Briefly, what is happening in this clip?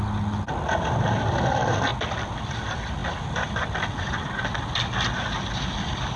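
Steady low hum of a vehicle engine running nearby.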